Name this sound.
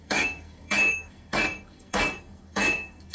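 hammer and anvil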